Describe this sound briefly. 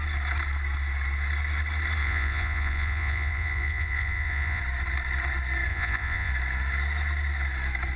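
Off-road buggy's engine heard from on board while driving a dirt track, running steadily with its pitch rising and falling as the throttle is opened and eased.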